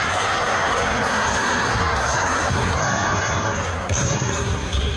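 Basketball game play on an indoor court: a basketball bouncing with dull thumps and sneakers squeaking, short high squeaks about one and a half seconds in and again around four seconds, in a large echoing hall. A broad rushing noise fills the first couple of seconds.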